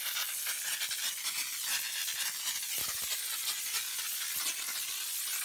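Steam gun of an LPG-fired 12-bar steam car washer jetting steam, a loud steady hiss with a constant pa-da pa-da spatter of water. The spatter comes from the dryness control being set to its wettest, so the steam carries more water; it is not a sign of unstable steam.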